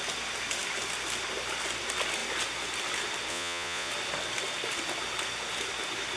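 Water splashing and dripping as a seine net is hauled through a shrimp tank: a steady wet hiss full of small crackling drips and splashes.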